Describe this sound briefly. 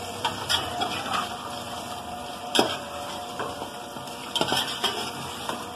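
Raw chicken pieces sizzling in hot oil with fried onions in a steel pot as they are browned, stirred with a steel spoon that scrapes and clinks against the pot several times.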